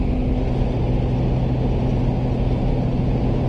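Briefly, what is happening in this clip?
Small single-engine propeller plane's engine running at high power, heard from inside the cabin during the takeoff roll: a loud, steady drone with a constant low tone.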